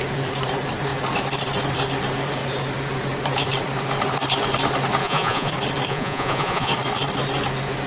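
Domestic sewing machine stitching through layered fabric in three short runs of rapid, even clicking, with brief pauses between them.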